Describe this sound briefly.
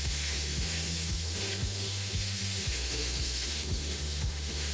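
Garlic and sliced onions sizzling and crackling in hot oil in a frying pan, stirred now and then with a silicone spatula.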